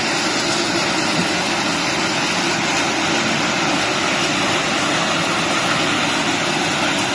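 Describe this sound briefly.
Plastic bottle recycling line machinery running.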